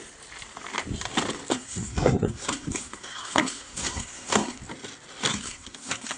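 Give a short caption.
American bulldog biting and chewing a plastic traffic cone.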